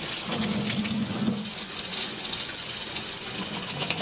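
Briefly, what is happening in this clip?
Kitchen faucet running in a steady stream, the water splashing over a cat sitting beneath it.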